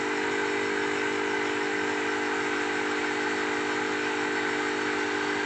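A steady mechanical hum, even and unchanging, with a constant low drone.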